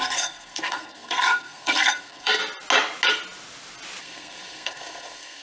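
A metal spoon stirring a thick tomato and pepper-paste sauce in a ceramic bowl, with wet scraping strokes and sharp clicks of the spoon against the bowl. The strokes are loudest for the first three seconds or so, then fade to a faint stirring.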